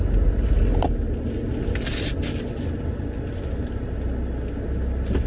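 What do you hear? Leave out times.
Inside the cabin of a moving Audi RS3 with its turbocharged five-cylinder engine.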